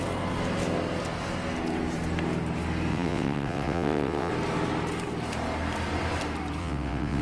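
An engine running steadily, a low even hum with a little wavering.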